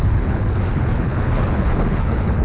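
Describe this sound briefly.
Steady wind rush over the microphone while riding a Yamaha Aerox 155 scooter at road speed, with its single-cylinder 155 cc engine running underneath.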